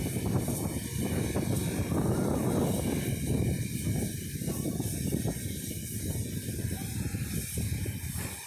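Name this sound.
steam locomotive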